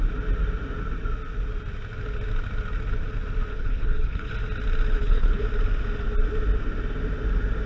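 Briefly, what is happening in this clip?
Motorcycle engine running at a steady pitch while riding, with heavy wind rumble on the microphone.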